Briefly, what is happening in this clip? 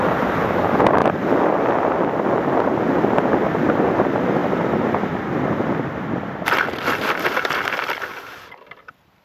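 Steady rush of wind over the onboard camera's microphone of an RC model plane in flight.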